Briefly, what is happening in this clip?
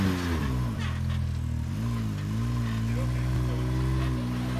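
Can-Am Maverick X3 X rc's turbocharged three-cylinder engine revving up and down repeatedly under load as the machine crawls up a steep rock ledge.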